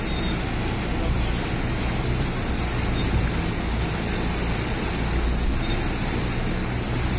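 Steady noise of heavy rain falling on a flooded apron, with a low steady hum underneath.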